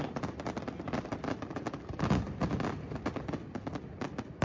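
Fireworks display: a rapid, unbroken barrage of bangs and crackles, with a single sharp report standing out near the end.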